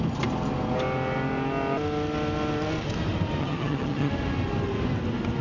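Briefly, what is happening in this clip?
BMW Z4 M Coupé's 3.2-litre straight-six heard from inside the cabin at speed on track.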